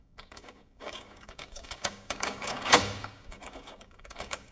Key Turning in Lock
Sound of a key unlocking a door! Recorded with Zoom H6.